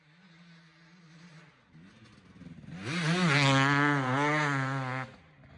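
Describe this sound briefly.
KTM 250 SX two-stroke motocross bike with a PPS exhaust being ridden hard round the track, its engine revving up and down over and over as the rider works the throttle.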